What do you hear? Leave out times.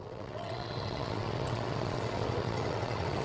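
Tractor engines running in the distance as a line of tractors approaches: a steady low hum over a wash of noise.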